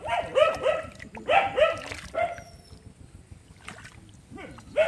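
A dog barking in a quick series of short barks, pausing about halfway through and starting again near the end.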